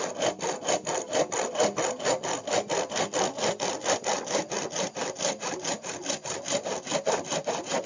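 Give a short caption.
About a dozen sharp knocks.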